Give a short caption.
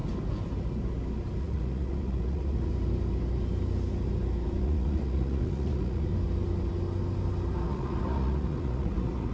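Peterbilt 389 semi truck's diesel engine running under load, a steady low rumble heard from inside the cab.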